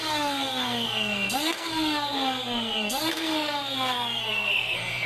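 Flywheel motors of an FDL-2 full-auto foam-dart blaster revving: a whine that jumps up sharply and slides slowly down in pitch, three times, about a second and a half apart.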